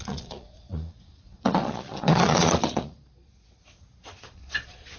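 A few light clicks of a screwdriver turning out a tail-light screw, then a loud scraping rustle lasting about a second, followed by faint ticks.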